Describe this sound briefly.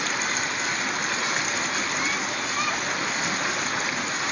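Steady rushing of a shallow mountain river flowing over stones.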